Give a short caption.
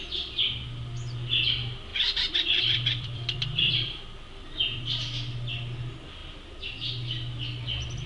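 Acorn woodpecker calling: bursts of rapidly repeated notes, given again and again with short gaps.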